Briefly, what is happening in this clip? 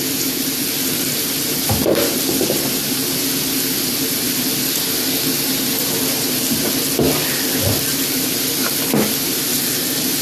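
Shrimp and steak sizzling in a hot pan, a steady frying hiss. A few sharp clicks and knocks sound over it.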